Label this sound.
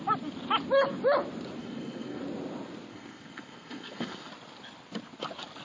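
puppy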